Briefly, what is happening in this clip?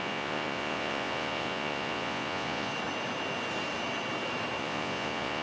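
UPS McDonnell Douglas MD-11 freighter on final approach: its jet engines give a steady rush with a high whine held at an even pitch.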